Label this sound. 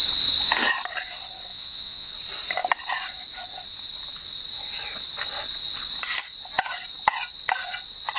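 cricket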